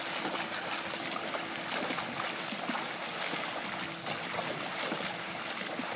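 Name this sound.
swimmer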